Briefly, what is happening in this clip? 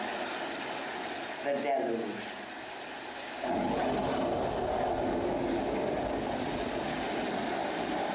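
A film soundtrack's rushing-water effect for torrential rain and flooding waterfalls, played through theater speakers.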